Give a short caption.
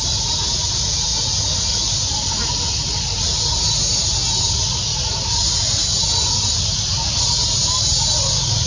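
Steady high-pitched insect chorus, with a fainter steady tone lower down and a low rumble underneath.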